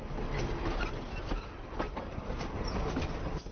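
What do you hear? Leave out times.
Freight train passing directly over the microphone: a loud, continuous rumble with rapid clacking of steel wheels over the rails.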